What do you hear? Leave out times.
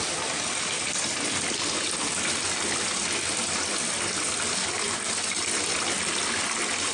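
Bath tap running steadily, a stream of water pouring into a shallow, filling bathtub.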